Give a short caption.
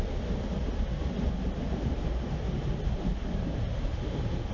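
Steady rushing noise of flowing river water, with wind rumbling on the microphone.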